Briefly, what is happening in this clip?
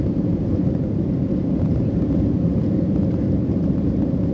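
Boeing 757's twin Pratt & Whitney PW2037 turbofans at takeoff thrust, heard inside the cabin over the wing during lift-off and the initial climb: a loud, steady, deep rumble with a constant hum on top.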